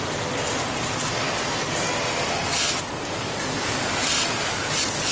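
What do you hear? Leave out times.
Steady din of a garment factory floor, with many industrial sewing machines running together. Three short bursts of hiss break through it.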